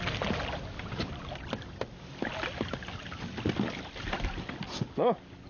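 Water splashing with irregular knocks as a hooked fish is guided into a landing net at the side of a boat. A brief loud vocal exclamation comes about four and a half seconds in.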